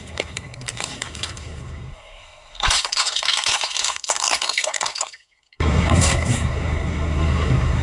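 Car tyre rolling over and crushing small plastic toys and sweets: bursts of sharp cracking and snapping, loudest from about two and a half to four and a half seconds in, in separate short clips with a low steady car hum underneath and a silent gap between them.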